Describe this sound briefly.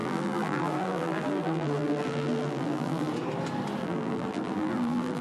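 Several banger race cars' engines running and revving together, their pitches rising and falling over one another.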